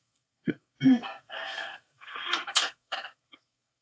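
A woman clears her throat about half a second in. This is followed by a couple of seconds of rustling and a sharp click, which fits a clothes hanger being hooked onto a rail.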